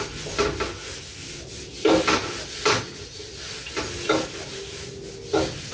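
Whiteboard eraser wiping marker off a whiteboard: a faint series of short rubbing strokes, irregularly spaced about a second apart.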